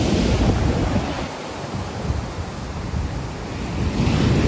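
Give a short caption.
Heavy shorebreak waves crashing and washing up onto a sand beach, with wind buffeting the microphone.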